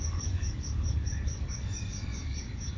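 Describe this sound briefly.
Insects trilling steadily in a fast, even pulse.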